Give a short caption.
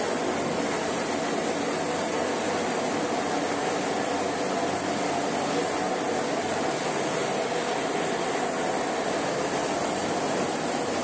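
Viscondinox stainless steel fruit pulp processing line running: steady, unbroken machine noise from the motor-driven elevator conveyor and pulping machines, with a continuous high hiss that fits the water spray washing the fruit on the conveyor.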